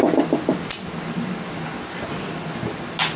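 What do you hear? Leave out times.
Pliers gripping and prying the metal connecting tabs on the ends of 18650 lithium-ion cells: scattered sharp clicks and snaps.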